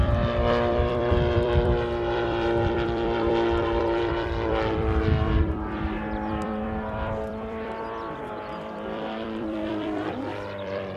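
Saito FG-41TS, a 41 cc four-stroke flat-twin gasoline engine, running in a flying radio-controlled model airplane: a steady propeller drone that drops in pitch about halfway, then rises again near the end while growing fainter.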